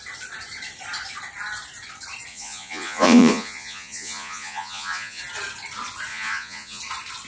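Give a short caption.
Aquarium water running and trickling, a steady faint wash, with several brief louder noises.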